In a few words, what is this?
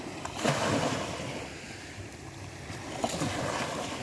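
sea waves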